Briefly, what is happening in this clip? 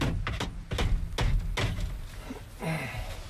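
A series of sharp knocks: a mallet hammering the Dodge Ram's manual gear shift lever down onto its shimmed base to take the play out of the stick.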